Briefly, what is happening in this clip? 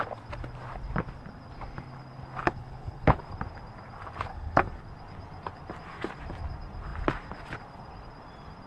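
Running shoes being unlaced and pulled off, and foam slides stepped into on brick paving.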